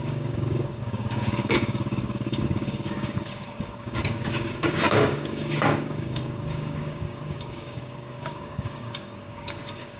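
A spoon and dishes clinking during a meal: a few sharp clicks, the loudest about five seconds in, over a low background hum that fades after about four seconds.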